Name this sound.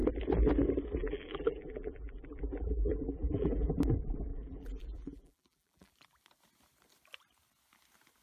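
underwater sound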